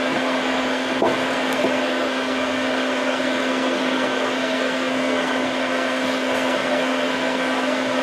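A steady electrical hum with a fan-like whir, with two light clicks of hand tools being handled on the work surface about one and one and a half seconds in.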